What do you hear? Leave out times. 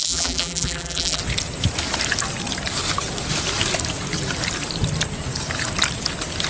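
Raw chicken pieces being kneaded by hand with onion, turmeric and ginger, garlic and chilli paste in a steel bowl: faint wet squelching, with sharp clicks scattered through.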